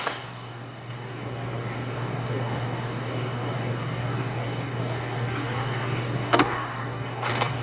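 Steady low hum of a running machine, with a few sharp knocks: two at the start, one about two-thirds of the way in and another near the end.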